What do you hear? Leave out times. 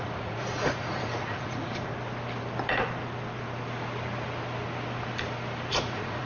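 Chopsticks clicking against a plate and sauce dish during eating.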